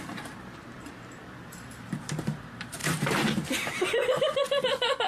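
A short thump and rustle of cardboard about two and a half seconds in as a kitten gets onto a cardboard box, then a person giggling in quick rapid bursts.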